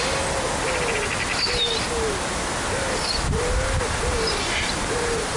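Dog whining: a string of short, faint rising-and-falling whimpers at irregular intervals. A small bird chirps faintly a couple of times.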